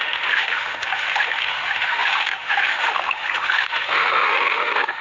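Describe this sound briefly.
Sea water splashing and sloshing against a small outrigger boat's hull and bamboo float, a continuous rushing that swells and eases with the waves.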